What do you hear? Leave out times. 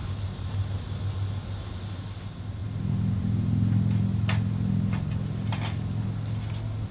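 A steady chorus of insects chirping, high-pitched and continuous.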